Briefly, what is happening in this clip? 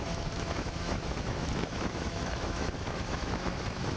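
Sport motorcycle cruising at speed: a steady engine drone that wavers slightly in pitch, under a constant rush of wind noise on the microphone.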